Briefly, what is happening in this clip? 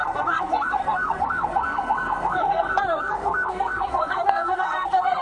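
Emergency vehicle siren in a fast yelp.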